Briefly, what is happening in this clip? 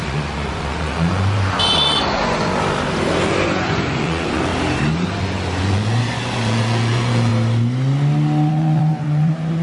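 Honda Brio engine running through an aftermarket NDK DK-03v3 bass muffler as the car is driven.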